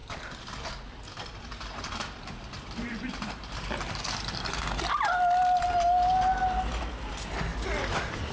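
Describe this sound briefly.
Boys shouting and calling out, with scattered clicks and scrapes on pavement.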